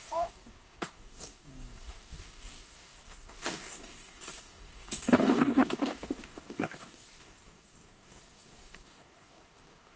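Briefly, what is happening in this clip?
Walnuts being gathered by hand from grass and fallen leaves: scattered rustles and light knocks.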